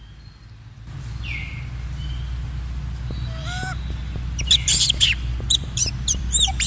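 Baby macaque giving a rapid series of high-pitched squeals, about three a second, starting about four and a half seconds in over a low steady rumble.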